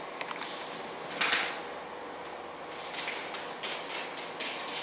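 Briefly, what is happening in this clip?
Hand work fitting clear paint protection film to a car's front end: a few short hissing squirts, with soft crinkling and clicking of the film in between.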